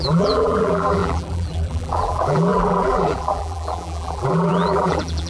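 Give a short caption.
African lion roaring.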